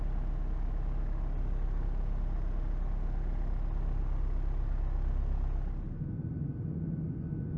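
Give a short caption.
Cockpit noise of a Beta Technologies Alia electric aircraft in flight: a steady, loud, deep drone with rushing air.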